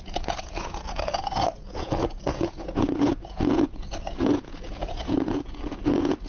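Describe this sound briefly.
A person biting off and chewing pieces of hard white ice.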